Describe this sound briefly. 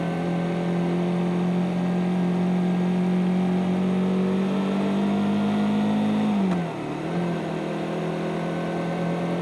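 Suzuki GSX-S150's single-cylinder engine running through its stock exhaust under way, a steady note that slowly rises in pitch.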